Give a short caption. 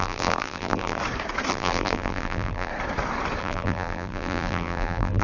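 Mountain bike descending a rocky trail, its tyres crunching over loose stones and the frame and parts rattling with frequent irregular knocks, with wind buffeting the microphone.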